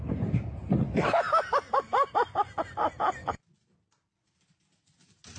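A dog barking in a rapid run of about a dozen high-pitched yaps, about five a second, that cuts off suddenly.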